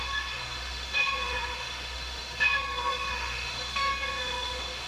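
Steam locomotive bell ringing slowly, one ringing stroke about every second and a half, over the low rumble of the standing or slowly moving 2-8-0 Consolidation steam locomotive.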